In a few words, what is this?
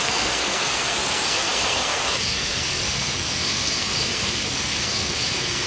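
stream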